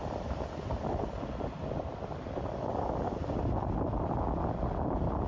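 Wind buffeting the microphone over the rumble of a car driving along a road, getting louder about three and a half seconds in.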